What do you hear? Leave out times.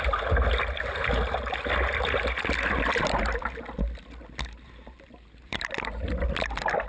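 Seawater splashing and gurgling around the nose of a surfboard as it is paddled along, heard from a camera mounted low on the board, with a low rumble underneath.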